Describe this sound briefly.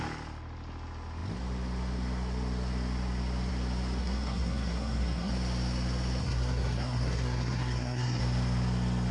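A combustion engine running steadily.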